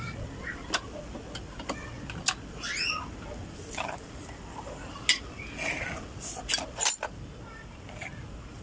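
Irregular light clicks and ticks of a hand screwdriver working screws into the metal rail of a keyboard-tray slide under a computer table's wooden top, with a sharper click about three-quarters in.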